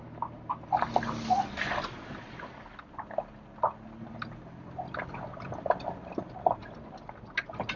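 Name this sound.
truck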